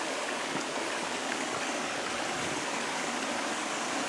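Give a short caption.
Small waterfall cascading down rock into a pool: a steady rush of falling water.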